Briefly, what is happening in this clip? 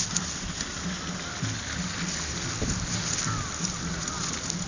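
Gusty wind buffeting the microphone, with the dense crackling rustle of dry fallen leaves as a golden retriever and a whippet wrestle and scramble on them.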